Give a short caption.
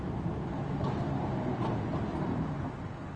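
Vintage tram rolling slowly along street track with a low running rumble. A few sharp clicks come from the wheels on the rails.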